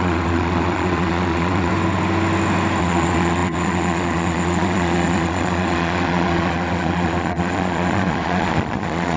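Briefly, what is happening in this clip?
Ploeger MKC-4TR self-propelled spinach harvester running steadily as it cuts, a loud, constant diesel engine drone.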